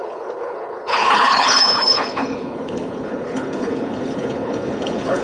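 MTH model subway trains running on a model railway layout: a steady hum of motors and wheels on track, with a brief loud burst carrying a high-pitched squeal about a second in, then the running noise swells as a train comes closer.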